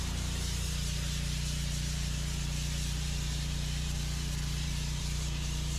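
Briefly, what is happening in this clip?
Water hissing steadily from a hose spray nozzle as a trailer is washed down, over the steady drone of an engine running.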